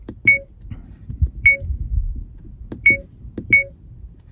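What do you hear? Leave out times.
70mai A200 dashcam's button beeps as its settings menu is stepped through: about fourteen short, identical high beeps at irregular intervals, singly and in quick pairs, each with the click of the pressed button.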